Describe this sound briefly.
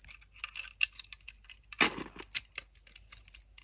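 Plastic toy bricks clicking and rattling as they are picked out of a loose pile and pressed onto a brick-built model, in irregular sharp clicks and short clattering bursts.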